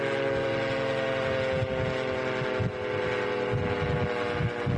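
A warning siren sounding one long, horn-like tone that slowly falls in pitch, with low gusty rumbling of wind on the microphone underneath.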